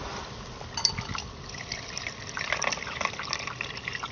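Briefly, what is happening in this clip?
Liquid fuel trickling from a squeeze bottle's spout into the cup of a Trangia alcohol burner, with irregular small drips and splashes.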